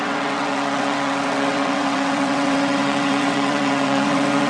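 Hockey arena goal horn sounding one long, steady chord over a cheering crowd, signalling a goal for the home team.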